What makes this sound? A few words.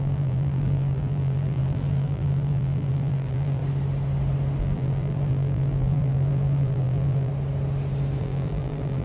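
ship engine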